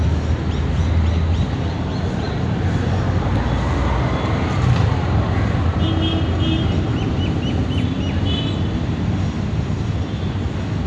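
Steady low rumble of street traffic. From about halfway in, a bird chirps in short repeated notes for a few seconds.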